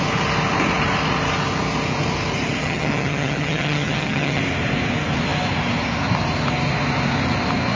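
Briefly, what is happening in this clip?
Fire engine running steadily.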